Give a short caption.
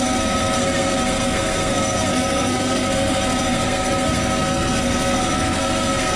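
Helicopter running steadily: a low rumble with several steady whining tones over it.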